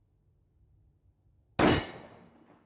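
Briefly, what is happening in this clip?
A single shot from a PSA Dagger 9mm compact pistol firing 115-grain full metal jacket range ammunition.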